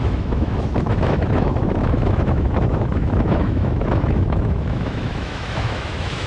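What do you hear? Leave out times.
Wind buffeting the microphone of a camera mounted on a surfski, over the wash of surf on the beach.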